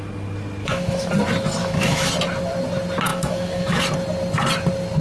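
A steady hum, then from about a second in a knife cutting raw fish fillet on a wooden chopping board: irregular knocks of the blade meeting the board, the loudest a little past three seconds in.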